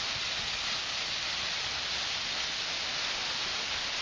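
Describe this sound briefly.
Steady hiss of heavy thunderstorm rain.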